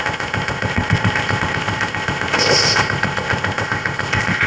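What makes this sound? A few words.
engine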